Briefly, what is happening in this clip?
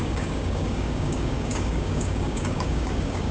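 Light, irregular clicks of a computer mouse and keyboard as charts are switched on screen, over a steady low hum.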